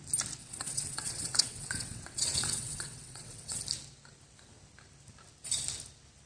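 A horse trotting on the soft dirt footing of an indoor riding arena: dull, irregular hoofbeats that fade as it moves away, with a few short louder hissy bursts, the loudest about two and a half seconds in.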